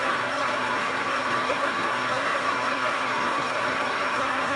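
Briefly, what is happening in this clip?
Grizzly G4003 metal lathe running at about 360 rpm while a cutoff tool is hand-fed into a spinning 3/8-inch rod to part it off.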